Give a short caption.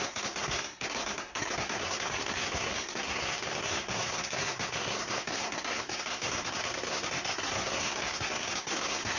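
A long string of firecrackers hung from a pole going off in a dense, rapid, unbroken crackle of sharp bangs, starting suddenly as the fuse takes.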